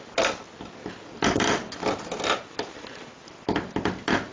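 Tin snips cutting through the thin metal of a tin can: a series of about six sharp, crisp snips, irregularly spaced about a second apart.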